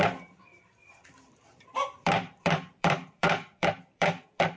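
Large kitchen knife chopping raw beef on a thick round wooden chopping board, mincing it by hand: three chops, a pause of about two seconds, then steady chopping at about two and a half chops a second.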